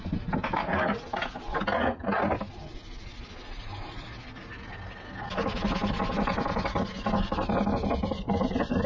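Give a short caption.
Sandpaper on a block rubbed back and forth over the case's plastic parts in irregular strokes, scuffing the gloss finish so paint will stick.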